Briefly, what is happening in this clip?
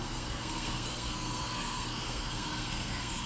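Steady mechanical drone with a low hum, unchanging throughout.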